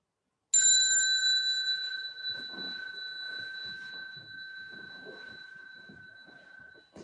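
A small meditation bell struck once, ringing a clear high tone that fades slowly over about six seconds: the signal to stand for prostrations. Under the fading ring come faint rustling and soft knocks as people get up and move, with a small click near the end.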